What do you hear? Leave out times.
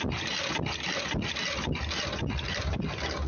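Automatic mask earloop welding machine running its production cycle.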